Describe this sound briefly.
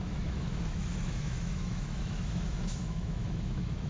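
Steady low wind rumble on an action camera's microphone while riding a motorbike in heavy road traffic.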